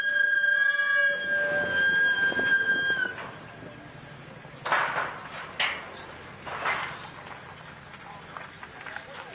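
A loud, shrill, steady high-pitched tone, held for about three and a half seconds before it dips and stops. Then a few short hissing bursts and one sharp crack over a low steady background.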